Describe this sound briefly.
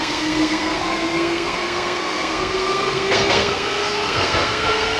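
Electric train's traction motors whining steadily higher as it picks up speed, heard from inside the front cab, over a running rumble, with a few sharp clicks from the wheels on the track.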